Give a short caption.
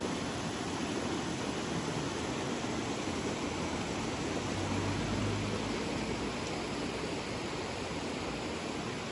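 Mountain stream rushing over rocks.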